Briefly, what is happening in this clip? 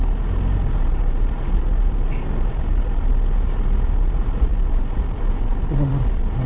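Steady low engine and road rumble heard from inside a car's cabin while it drives.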